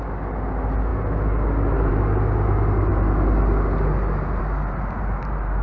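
A road vehicle passing, its low engine rumble swelling to a peak about halfway through and then easing off.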